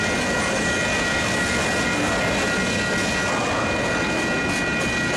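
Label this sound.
freight train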